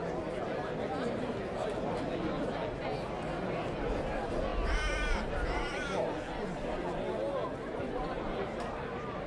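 Indistinct voices of footballers and spectators calling out during an Australian rules football match, with a loud, high-pitched call about halfway through and a shorter one just after.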